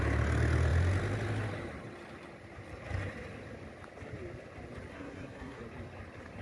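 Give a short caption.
Dump truck reversing.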